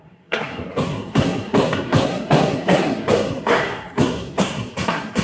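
Coloured pencil shading back and forth on paper: a quick scratchy stroke about two and a half times a second, starting about half a second in and stopping shortly before the end.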